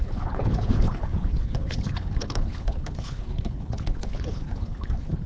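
Water splashing and sloshing around a kayak in choppy water, with a cluster of sharp splashes and drips a couple of seconds in, over a steady low wind rumble on the microphone.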